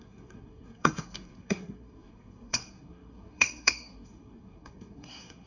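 Handled bottles clicking and tapping against a tabletop: a handful of sharp, irregularly spaced knocks of plastic and glass bottles being picked up and set down.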